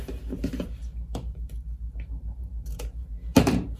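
Small sewing scissors cutting through flat elastic: a few light clicks and snips, then one sharper snap near the end. A steady low hum runs underneath.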